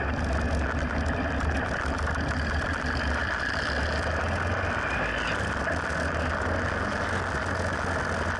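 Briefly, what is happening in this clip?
Motorcycle engine running steadily at road speed, heard from a camera on the moving bike, with wind over the microphone and tyre noise from the wet road.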